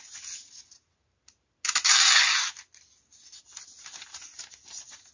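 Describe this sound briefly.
Freshly sharpened D2 steel balisong blade slicing through a sheet of printed paper.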